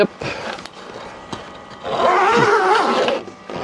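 Zip of a mesh mosquito screen being pulled along a van's door frame, about two seconds in: a rasp lasting a little over a second, its pitch wavering with the speed of the pull.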